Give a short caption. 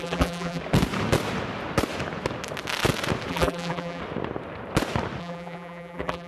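Aerial fireworks going off in a dense, continuous barrage of bangs and sizzling crackle from bursting shells and crackling stars.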